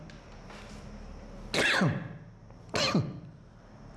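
A man coughing twice, about a second apart, each cough sharp at the start and falling away quickly; a third cough begins near the end.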